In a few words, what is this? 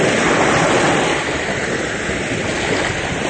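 waves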